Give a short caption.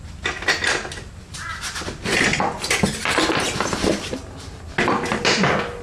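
Metal parts clinking, knocking and scraping as the rear axle is worked out of a motorcycle's rear wheel and swingarm and the wheel spacers come loose.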